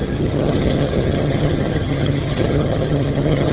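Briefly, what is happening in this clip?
Mountain bike rolling down a snowy trail: a low rumble of tyres over snow and the bike rattling.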